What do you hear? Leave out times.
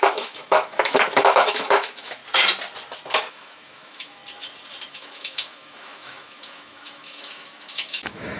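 Wooden frame pieces knocking and clattering as they are handled and set on a workbench. A few dull thumps come first.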